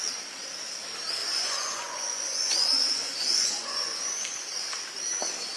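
Birds calling overhead in a run of overlapping high-pitched chirps.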